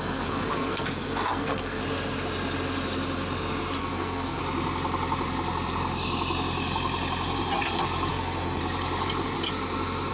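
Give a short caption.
JCB 3DX backhoe loader's diesel engine running steadily under digging load.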